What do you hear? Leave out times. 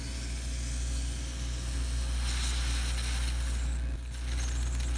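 Hot air rework station blowing on a surface-mount electrolytic capacitor to melt its solder.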